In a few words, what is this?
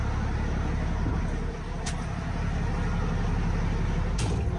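truck engine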